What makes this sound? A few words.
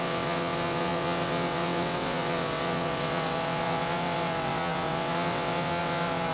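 chainsaw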